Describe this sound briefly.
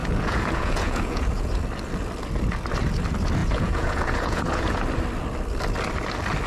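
Mountain bike ridden along a dirt trail: continuous tyre noise and wind on the microphone, with frequent clicks and rattles from the bike.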